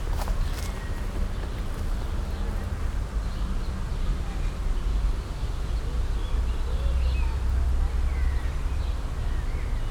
slow walk through the nice garden landscape between Beermanstr. and Kieffholzstr., along a newly build strange sanctuary for lizards. never sen one here before though.
Sonic exploration of areas affected by the planned federal motorway A100, Berlin.
(SD702, DPA4060 binaural)
17 May 2013, 16:40